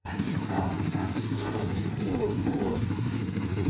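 Off-road buggy engine running with a steady low drone, with voices calling out over it in short rising calls, twice in pairs in the second half.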